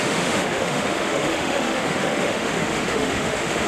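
Mountain waterfall spilling down a rock face: a steady rush of falling water.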